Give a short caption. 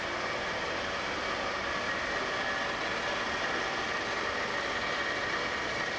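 Summit 24" x 120" engine lathe running under power: a steady mechanical whine and hum from the headstock and spindle, with no change in speed.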